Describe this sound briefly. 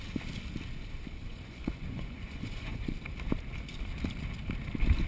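Mountain bike ridden over a dirt trail: a steady rumble of knobby tyres on the ground, with the frame and parts rattling and many small clicks and knocks.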